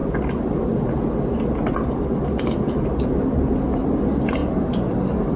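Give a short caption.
A person chewing close to the microphone: scattered faint clicks over a steady low hum.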